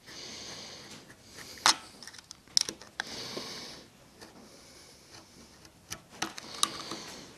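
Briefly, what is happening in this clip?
Utility knife cutting a strip of Turcite B way-liner material on a metal surface: scattered sharp clicks and short scraping sounds of the blade working through the plastic.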